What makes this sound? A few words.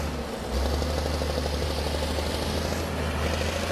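bulldozer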